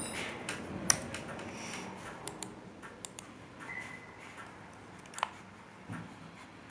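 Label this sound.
touchpad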